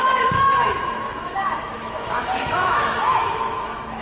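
Futsal players' shouted calls echoing in a gym hall, with a sharp knock of the ball struck on the hard court about half a second in.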